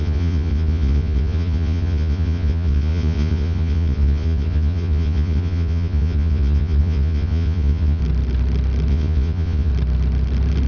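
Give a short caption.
Lotus 61 Formula Ford race car's engine running at a steady pitch, a constant low drone with no gear changes or revving.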